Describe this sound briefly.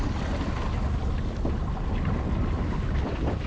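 Steady wind buffeting the microphone out on open, choppy lake water, heard as a continuous low rumble with no distinct events.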